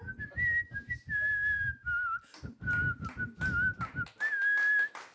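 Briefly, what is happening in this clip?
A woman whistling a tune into a close microphone, the notes stepping and sliding up and down.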